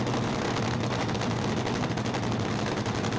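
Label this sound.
dragster engine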